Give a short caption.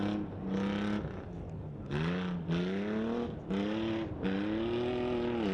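Sport quad (ATV) engine racing over dirt, its pitch repeatedly climbing under throttle and dropping back several times.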